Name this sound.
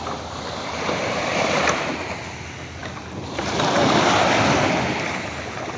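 ocean waves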